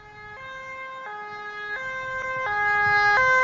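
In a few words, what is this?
siren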